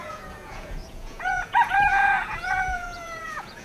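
A rooster crows once, starting about one and a half seconds in: short opening notes, then a long held note that drops off sharply just before the end.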